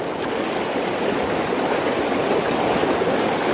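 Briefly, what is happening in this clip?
Fast river rapids rushing over rocks in a steady wash of white noise that grows gradually louder.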